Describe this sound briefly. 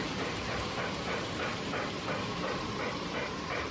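O gauge model steam locomotive running on the layout, its sound system giving a steady rhythmic chuffing hiss over the hum of the wheels and motor on the three-rail track.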